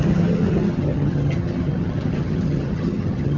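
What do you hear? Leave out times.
Isuzu Erga city bus's diesel engine heard from inside the cabin: running steadily at low revs.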